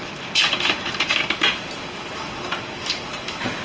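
Plastic soda bottle being handled, making a quick run of light clicks and taps for about a second, then a couple of faint ticks.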